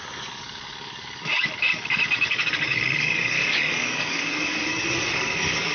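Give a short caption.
Battery electric bike under way: road and wind noise.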